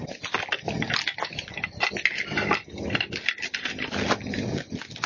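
Irregular light clicks, taps and knocks of collapsible dog bowls, plastic containers and a mesh pouch being handled and set down on a slatted wooden table while dog food is laid out.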